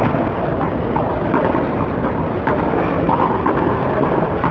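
A tennis rally: about half a dozen sharp pops of rackets striking the ball, roughly a second apart, over a steady background hiss.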